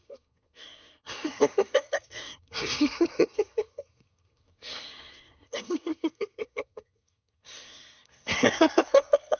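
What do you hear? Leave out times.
Repeated bouts of human laughter: quick pulsed 'ha-ha' bursts that come in a dozen or so short runs with brief pauses between.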